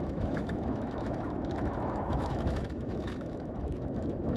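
Downhill mountain bike riding fast over a rough dirt trail: a steady rush of wind and tyre noise on the handlebar-mounted phone's microphone, with many quick rattling knocks from the bike over bumps.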